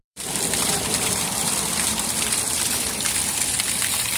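A short click, then a steady rush of falling or gushing water that starts abruptly about half a second in.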